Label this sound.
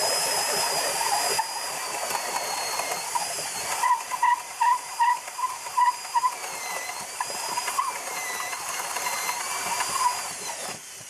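power drill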